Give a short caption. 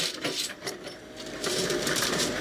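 JCB 3CX backhoe loader running with a steady hum from its engine and hydraulics while its backhoe bucket works among bundles of steel rebar.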